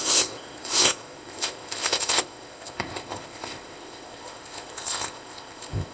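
A knife crunching through a crisp, pan-fried tortilla pizza on a wooden cutting board, in several short crackling strokes. A soft knock near the end as the blade meets the board.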